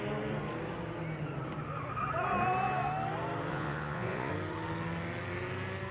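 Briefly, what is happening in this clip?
Several old demolition-derby cars revving hard as they spin and slide on asphalt.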